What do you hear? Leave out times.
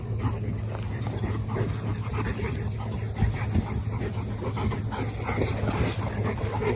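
A young Cane Corso panting.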